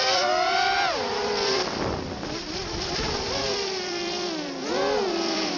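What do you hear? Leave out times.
Racing quadcopter's four Cobra 2204 2300KV brushless motors spinning Gemfan 5045 props, a loud whine whose pitch swoops up and down repeatedly as the throttle changes.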